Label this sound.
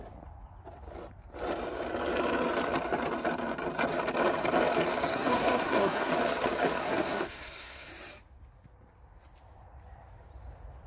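snow shovel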